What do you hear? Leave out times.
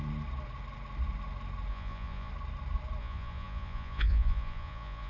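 2001 Subaru Impreza 2.5RS flat-four engine running.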